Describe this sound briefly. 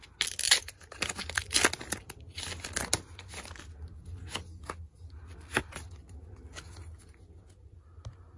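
Foil wrapper of a Pokémon booster pack crinkling and being torn open by hand.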